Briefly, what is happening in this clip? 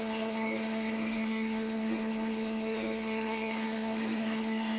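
Belt-driven hammer mill with a three-phase electric motor running steadily while grinding maize: a loud, even hum with higher overtones over a rushing noise.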